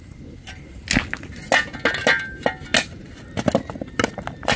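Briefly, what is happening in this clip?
Metal shovel blade striking and scraping into dry, stony soil in irregular strokes, some in quick clusters, with short pauses between.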